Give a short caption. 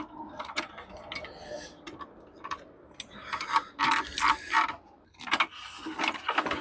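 Metal hand truck rattling and clattering under a heavy wooden carving as it is wheeled along, an irregular run of knocks and jangles with short pauses.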